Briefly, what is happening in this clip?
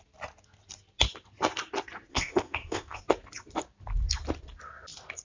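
Close-miked chewing, lip smacking and wet mouth clicks of a person eating chicken roast and rice by hand, in quick irregular bursts.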